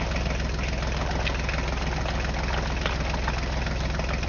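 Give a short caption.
Tractor engine running steadily with a deep, even hum, without let-up, as an engine sound for a toy tractor.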